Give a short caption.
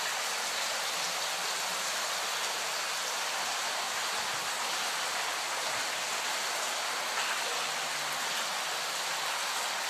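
Artificial rain from an overhead rig falling onto a flooded floor.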